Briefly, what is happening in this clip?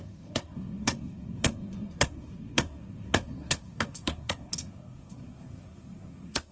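Hand hammer forging a red-hot iron piece on a steel block anvil.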